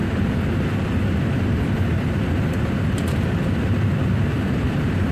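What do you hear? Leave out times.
Steady low cabin rumble of a Boeing 787 Dreamliner's engines and airflow, heard inside the passenger cabin during the climb after takeoff.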